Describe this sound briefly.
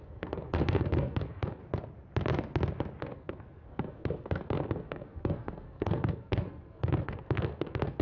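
Aerial fireworks display.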